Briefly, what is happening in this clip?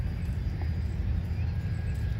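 Wind buffeting the microphone outdoors: a steady low rumble that gusts unevenly.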